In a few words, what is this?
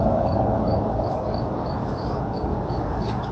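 insect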